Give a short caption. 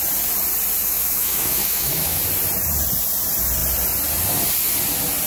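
Carpet-cleaning extraction wand being worked over carpet.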